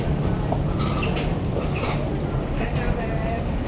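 Street ambience: footsteps and small clicks on the pavement, and faint chatter of passers-by over a low steady hum.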